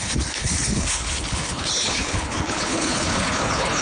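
Outdoor ambience dominated by a low, uneven rumble of wind on the microphone, with a couple of short thumps about half a second in.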